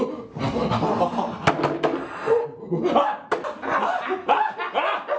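Several young adults making wordless animal-like vocal noises, yelling, grunting and barking-like cries overlapping one another. There is one sharp knock a little under two seconds in.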